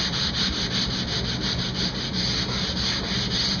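Hand-sanding a walnut tabletop with 220-grit paper on a sanding block, in quick back-and-forth strokes at about four a second. The paper is smoothing off a dried, still-rough film of CrystaLac water-based pore filler.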